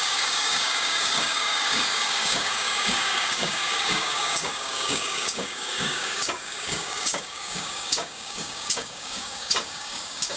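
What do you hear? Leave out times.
Steam locomotive No. 5239, a GWR 2-8-0 tank engine, approaching slowly and passing with a loud, steady hiss of steam.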